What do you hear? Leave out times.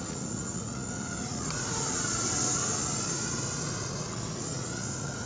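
Walkera V120D02S mini electric flybarless RC helicopter in flight: a high whine from its motor and rotors, its pitch repeatedly gliding up and down as the helicopter manoeuvres, swelling louder a few times as it passes closer.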